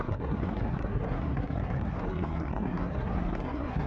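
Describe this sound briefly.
Steady wind rush on the microphone and road noise from a moving motorcycle at speed.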